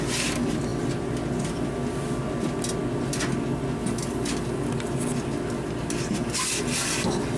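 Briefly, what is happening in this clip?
A steady low hum with a faint high tone, broken by a few brief clinks and rubbing noises.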